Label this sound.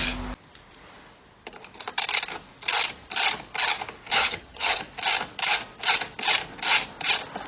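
ratchet wrench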